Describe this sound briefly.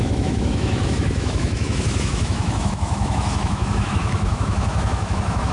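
Wind buffeting the microphone: a steady, loud low rumble that flutters rapidly.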